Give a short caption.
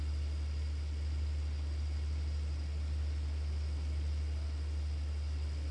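Steady low drone of a standing diesel passenger train idling, unchanging in level throughout.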